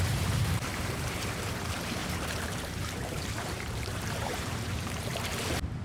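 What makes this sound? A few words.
wind and water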